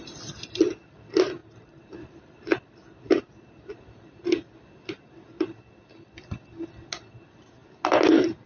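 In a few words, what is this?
chewing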